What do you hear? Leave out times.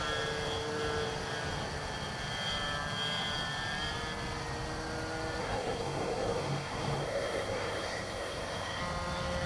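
SuperTigre 90 model engine of an RC aerobatic airplane in flight, running steadily at high revs. Its pitch rises and falls several times as the plane manoeuvres and passes.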